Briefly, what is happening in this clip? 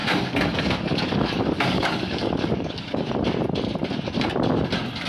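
Tractor-towed stone picker at work: the Tümosan tractor's engine running under load with a dense, irregular clatter of stones knocking against the machine's metal as it lifts and collects them.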